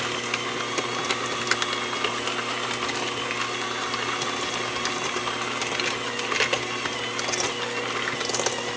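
Electric hand mixer running steadily, its beaters churning a thick, heavy batter in a stainless steel bowl, with scattered clicks throughout.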